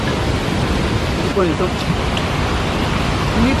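Steady, loud rushing of fast-flowing stream water, an even noise throughout, with a couple of short spoken words over it.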